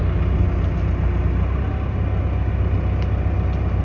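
Case tractor's diesel engine running steadily at a low idle, with a couple of faint clicks about three seconds in.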